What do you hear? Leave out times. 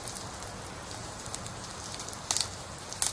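Crackling-fire ambience.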